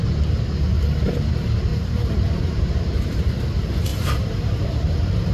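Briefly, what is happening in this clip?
A steady low rumble.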